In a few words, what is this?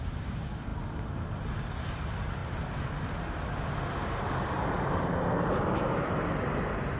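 traffic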